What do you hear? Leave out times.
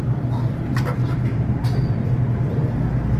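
Yezdi Roadking's 250 cc two-stroke single-cylinder engine idling steadily.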